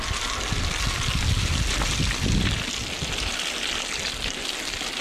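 Mountain bike tyres rolling down a wet, muddy trail, a steady rush of tyre and mud noise with small knocks and rattles from the bike over the ruts.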